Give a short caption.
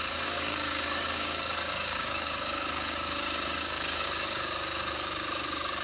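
Reciprocating saw (Sawzall) with a metal-cutting blade cutting through rusted steel exhaust flange bolts.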